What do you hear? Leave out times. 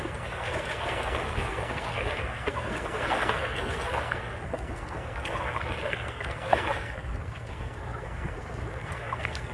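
Outdoor sea-shore ambience.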